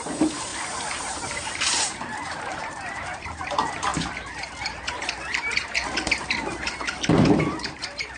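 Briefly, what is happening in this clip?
Scattered short calls from caged quail and other poultry, over a steady low background hum, with a few louder knocks and clatter from handling the cages.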